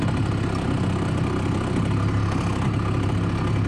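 Grass-trimmer engine on a homemade long-tail boat drive, idling steadily.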